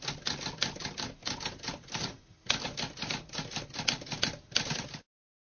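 Typewriter typing: a fast run of sharp key strikes, a brief pause about two and a half seconds in, then more strikes, stopping abruptly a little after five seconds.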